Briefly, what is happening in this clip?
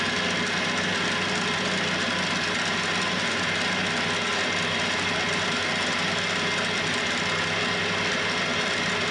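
Milling machine spindle running steadily while an 8 mm slot drill cuts a slot through 3 mm mild steel bar: a continuous, even machining noise.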